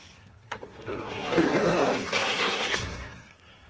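Seatbelt crash-simulator sled with a belted rider released down its ramp: a click as it lets go, a swelling rolling rumble as it runs down, then a thump about three seconds in as it stops dead, simulating a 7 km/h frontal impact.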